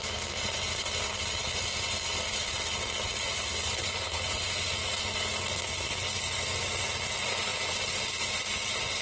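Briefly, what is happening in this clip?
Stick-welding arc of a Chem-Weld 7100 rutile-basic electrode (2.5 mm) burning steadily with a continuous crackling sizzle, struck and run through oily sludge on contaminated steel. The arc holds stable along the run.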